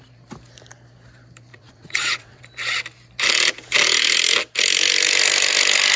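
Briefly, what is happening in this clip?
Cordless drill driving a screw into a wooden brace: four short bursts.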